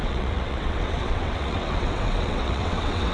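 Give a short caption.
Freight train approaching on the line, its low rumble growing steadily louder.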